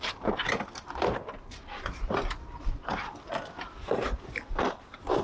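Scattered knocks, clicks and rustling at irregular spacing, from a person handling things and stepping about in a van's side doorway.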